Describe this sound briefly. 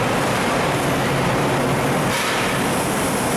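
Midaco pallet changer on a Haas VF-5B/40 vertical machining center cycling: a steady mechanical whir with a low hum as the changer door lifts and the pallet starts to slide out.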